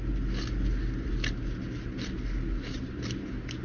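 Scissors snipping through fabric and thread: a few light, scattered snips over a low steady hum.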